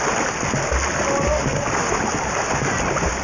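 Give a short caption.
Water churning and bubbling around a camera held underwater beside a freestyle swimmer: a steady, muffled water noise with crackling bubbles.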